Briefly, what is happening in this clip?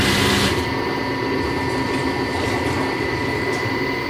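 Household washing machine running: a steady motor hum with a thin high tone.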